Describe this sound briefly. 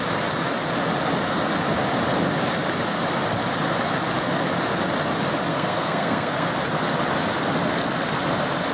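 Steady rush of water falling and splashing from water-park fountains and slides, an even hiss with no breaks.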